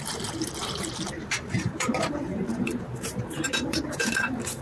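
Milk pouring into a stainless steel bowl, the stream stopping about a second in, followed by drips and a few sharp clicks.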